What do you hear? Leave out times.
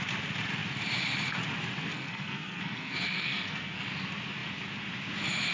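Small commuter motorcycle engine running at low speed as it labours through deep mud.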